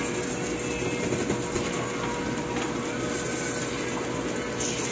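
Countertop turbo convection oven with rotisserie running: a steady hum of its fan and spit motor, with a faint steady whine under it.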